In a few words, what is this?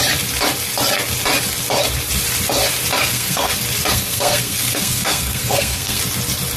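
spatula in wok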